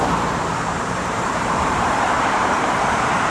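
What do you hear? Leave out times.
Fire truck siren sounding through traffic noise, wailing faintly up and down.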